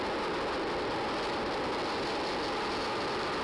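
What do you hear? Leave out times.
Loud, steady rush of wind and wheels rolling on asphalt while riding downhill at speed, unchanging throughout.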